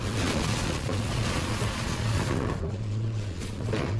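Tissue paper and a paper gift bag rustling as a present is pulled out, with a single short sharp tap about four seconds in.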